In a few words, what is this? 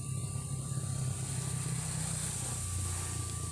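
flowing water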